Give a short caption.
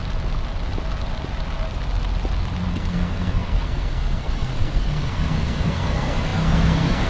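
Steady rain on wet city pavement, with many small drop ticks over a low rumble.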